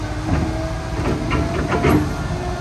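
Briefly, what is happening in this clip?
Liebherr 936 excavator running.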